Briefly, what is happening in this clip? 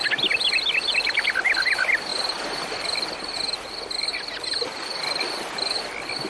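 Crickets chirping in a continuous, high, rapidly pulsing note. Short rattling trills from another animal break in several times and stand out above it.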